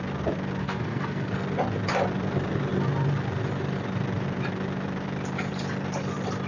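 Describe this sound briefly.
Dishes and plastic basins clinking and knocking now and then as they are washed by hand.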